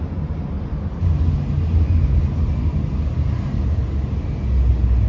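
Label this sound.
ambient rumble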